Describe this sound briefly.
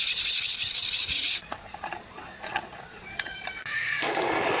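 An aerosol spray can hissing as small parts are painted black.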